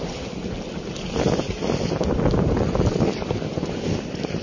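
Rushing water at a weir's sluice gate, with wind buffeting the microphone; the water noise swells louder for about two seconds, starting roughly one and a half seconds in.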